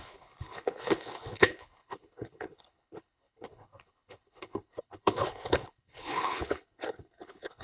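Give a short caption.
A rolled-up diamond painting canvas being slid back into its cardboard kit box and the box being closed: irregular crinkling, rustling and cardboard scraping.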